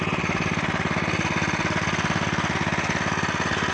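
The 7 hp single-cylinder petrol engine of a VIS back rotary weeder running steadily while its rotary blades and cage wheel till soil, with a rapid, even firing beat.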